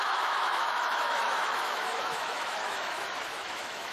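Theatre audience laughing and applauding, loudest at first and slowly dying away.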